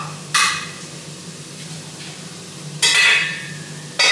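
Metal pans and utensils clanking on a stovetop, four sharp clatters with a brief metallic ring, over a steady low hum.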